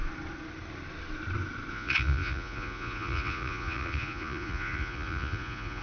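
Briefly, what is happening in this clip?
Dirt bike engine idling steadily, with a few scattered knocks and clicks.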